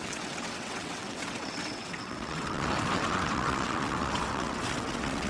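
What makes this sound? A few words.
fountain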